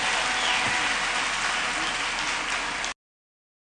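Large audience applauding, a dense steady wash of clapping that cuts off suddenly about three seconds in.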